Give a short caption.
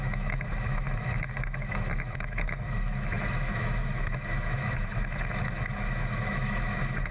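Vehicle engine running steadily at an even cruising speed while driving over a rough gravel dirt track, with frequent small knocks and rattles from the bumpy surface.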